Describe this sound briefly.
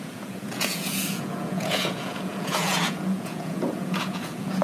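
Pages of a large softcover colouring book being turned and smoothed by hand: a string of short papery swishes and scrapes at irregular intervals.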